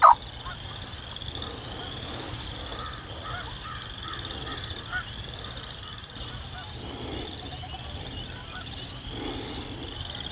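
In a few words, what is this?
turkey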